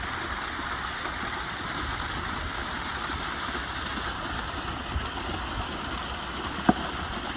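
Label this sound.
trickling water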